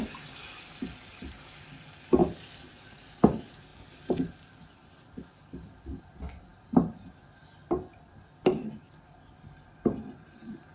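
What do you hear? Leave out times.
Wooden spoon stirring chicken curry in a pan, knocking against the pan at irregular intervals over the sizzle of the simmering sauce.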